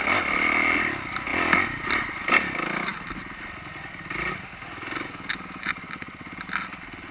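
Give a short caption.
Kawasaki KX250F single-cylinder four-stroke dirt bike engine revving up and down repeatedly while riding a rough trail, with frequent clattering and knocking as the bike bounces over the ground.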